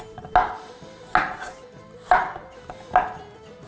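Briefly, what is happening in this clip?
Chef's knife slicing a zucchini on a bamboo cutting board.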